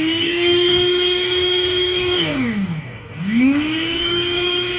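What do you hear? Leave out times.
HL-107 handheld vacuum's small DC motor and fan, powered directly from an 8.4-volt two-cell lithium pack.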